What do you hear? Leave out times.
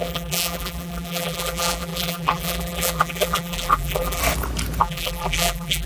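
A pet crunching and chewing dry kibble from a stainless steel bowl: irregular crisp crunches and clicks.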